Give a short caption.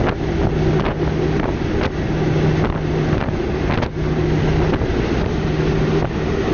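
Shorts Skyvan's twin turboprop engines droning steadily in flight, with wind rushing and buffeting the microphone through the open rear door.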